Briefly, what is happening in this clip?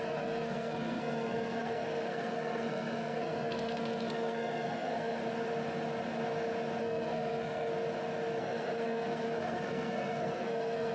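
Steady hum inside an intercity train carriage rolling slowly: an even drone with a low tone and its octave held throughout.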